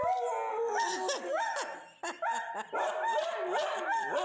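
Siberian husky vocalizing: a rapid run of short howling calls that slide up and down in pitch, one after another, with a brief gap about two seconds in.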